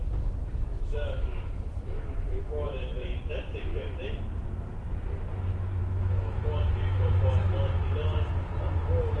bob smith spring cup ... twins group B ... dpa 4060s to MixPre3 ...
Scarborough, UK